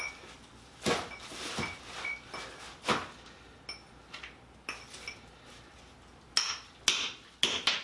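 Hammer blows on a chisel set against a chunk of zeolite-bearing basalt (lava rock) to split it open. The strikes are irregular, some followed by a short metallic ring, and near the end comes a quick run of about six blows.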